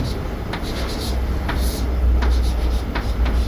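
Chalk writing on a blackboard: a string of short taps and scratches as symbols are written, several a second at irregular spacing, over a steady low hum.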